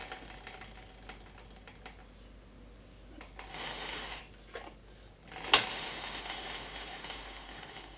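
1990 Yamaha TW200's rear wheel spinning freely on a stand, a faint fast light ticking with no rubbing from the rear drum brake: the brake is adjusted so it does not drag. The sound dips briefly and a sharp click comes about five and a half seconds in.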